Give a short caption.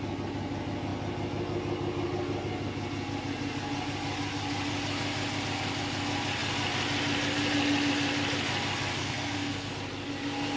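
Ram pickup truck's engine idling steadily, heard from underneath the truck.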